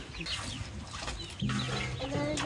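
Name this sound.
chicken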